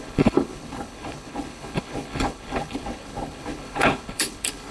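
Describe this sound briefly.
Small metallic clicks and clinks of a Mul-T-Lock Junior lock cylinder and its pins being worked with a thin pin tool over a wooden pinning tray, in scattered clusters.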